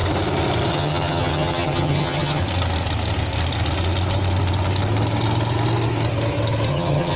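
Engine of a two-wheel-drive super stock pulling truck, a square-body pickup, idling as it rolls slowly past close by. The engine note is steady and low-pitched.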